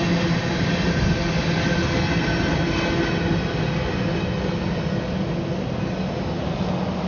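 Freight train of covered hopper cars rolling past close by: a steady rumble of wheels on rail with a low hum under it, easing slightly toward the end as the last car goes by.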